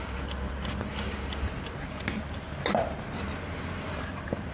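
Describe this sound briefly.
Brass 8-day movement of a Dutch Warmink bracket mantel clock ticking steadily and faintly.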